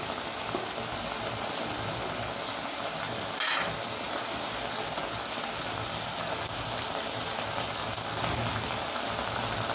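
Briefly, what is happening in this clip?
Fried chicken pieces and onion sauce sizzling steadily in a hot wok.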